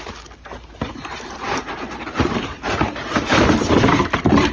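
Plastic wrapping crinkling and a cardboard box rustling as a wrapped toaster is pulled out of its carton, in irregular rustles with small bumps.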